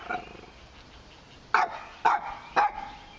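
A dog barking at something hidden under a shed: two barks near the start, then after a pause three more about half a second apart.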